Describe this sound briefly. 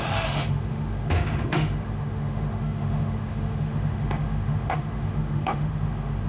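A stirring utensil scraping and knocking against a non-stick wok as thick semolina upma is mixed.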